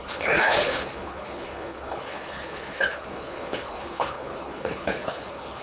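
A sharp, breathy exhale about half a second in, then a series of light metallic clinks, about six spread over the second half, as a rotary engine's center iron is lowered down the eccentric shaft onto the housing's dowels.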